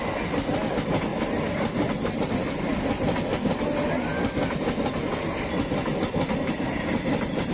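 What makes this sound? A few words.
train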